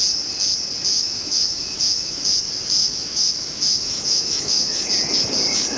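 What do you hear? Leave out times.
Insects calling in the forest.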